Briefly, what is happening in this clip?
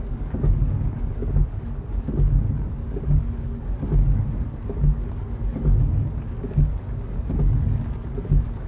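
Rain hitting a car window, heard from inside the car: a steady deep rumble of rain with frequent, irregular louder drop hits.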